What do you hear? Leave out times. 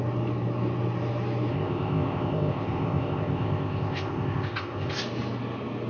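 Steady low electrical hum.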